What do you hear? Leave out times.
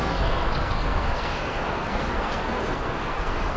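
Outdoor city street ambience.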